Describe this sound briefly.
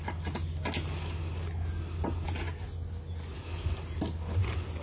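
Hammer knocking while a homemade pallet breaker pries the slats off a wooden pallet.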